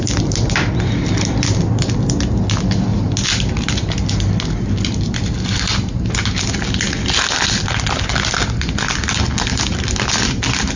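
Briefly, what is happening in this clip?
Foil wrapper of a Pokémon booster pack crinkled and torn open by hand.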